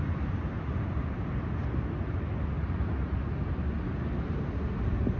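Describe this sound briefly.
Wind buffeting the microphone outdoors.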